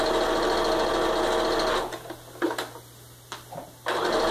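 Electric domestic sewing machine stitching steadily, running a line of reinforcing stitches over the seam ends, almost like backstitching. It stops about two seconds in, leaving a few light clicks while the fabric is handled, and starts stitching again near the end.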